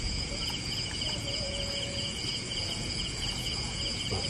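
Insects chirping in the background: a steady high drone with a quick, regularly repeating pulsed chirp just below it.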